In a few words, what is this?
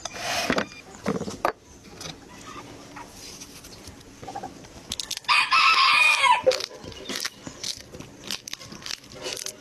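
rooster, mortar and pestle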